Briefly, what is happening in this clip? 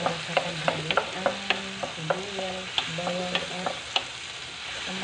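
Vegetables sizzling as they fry in a hot pan, stirred with a wooden spatula that clicks and scrapes sharply against the pan many times.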